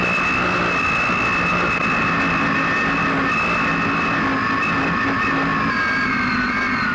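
A 2,600 hp mega truck's engine running hard at steady high revs, heard from inside the cab, with a steady high whine over the engine note; the pitch sags slightly near the end.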